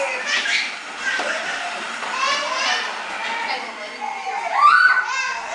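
Young children's voices as they play: high-pitched chatter and cries, with a louder, rising cry about five seconds in.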